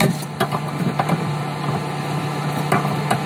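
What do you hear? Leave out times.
A steady low hum with scattered clicks and knocks.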